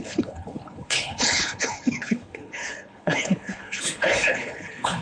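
A man laughing in short breathy bursts, stifled behind his hand.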